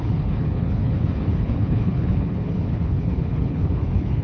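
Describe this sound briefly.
Steady low rumble of engines and airflow inside an Airbus A350-900 passenger cabin on final approach, just before touchdown.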